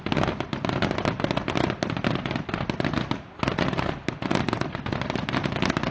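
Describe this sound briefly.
Dense fireworks barrage: a rapid, unbroken run of overlapping bangs and crackles from many shells bursting at once.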